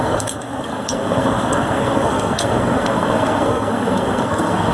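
A few sharp plastic clicks as an action camera's clear waterproof casing is handled and opened, over steady background noise.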